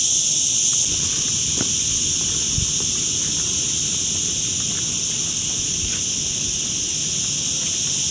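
Cicadas buzzing in a continuous chorus, a steady high-pitched drone that does not let up. A few faint knocks sound underneath about one and a half and two and a half seconds in.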